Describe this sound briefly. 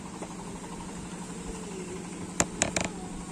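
A boat engine running steadily with a low, even hum, and several sharp clicks over it.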